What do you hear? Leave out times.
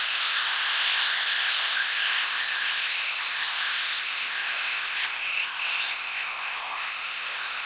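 A large mixed flock of parrots, small parakeets and macaws, calling all at once in a continuous shrill screeching chorus.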